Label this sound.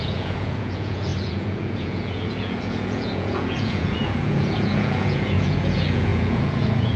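traffic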